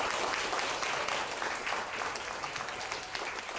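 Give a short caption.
Small seated audience applauding, a dense patter of hand clapping that eases off gradually.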